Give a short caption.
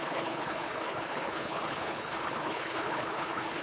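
J.P. Sauer WP311L marine piston air compressor running steadily, an even mechanical hum with no pauses or changes in speed.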